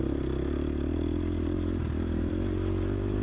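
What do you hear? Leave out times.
KTM 250 XC-F's single-cylinder four-stroke dirt-bike engine ridden around a motocross track, its pitch rising and falling again and again as the throttle is opened and shut.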